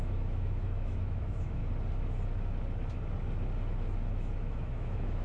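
A canal trip boat's engine running steadily under way, a low, even drone heard from inside the passenger cabin.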